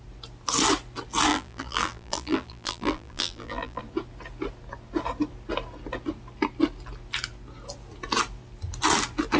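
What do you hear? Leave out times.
Crunchy chewing of snacks: an Oreo cookie bitten and chewed.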